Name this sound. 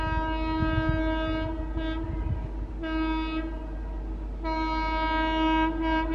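train horn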